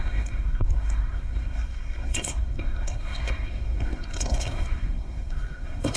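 Close handling noises as a catfish is worked off a hook, with a single sharp click about a second in. Near the end, a quick clatter of knocks as the fish is dropped into a metal basin and hits the metal.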